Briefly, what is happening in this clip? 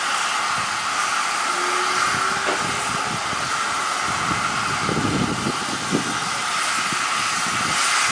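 LMS Stanier Black Five 4-6-0 steam locomotive hissing steam steadily.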